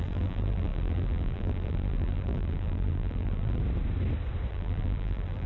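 Heavy wind noise on a microphone: a loud, steady low rumbling roar with no clear engine tone.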